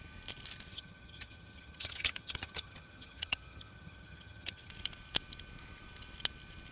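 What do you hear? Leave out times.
Scattered small clicks, ticks and scrapes of hands working on an Avid SC48 mixing console's faders and their wiring connectors.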